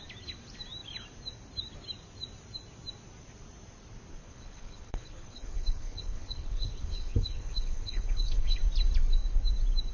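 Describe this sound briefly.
Outdoor bush ambience: a steady high-pitched insect hiss, with trains of rapid chirping ticks and scattered short falling chirps.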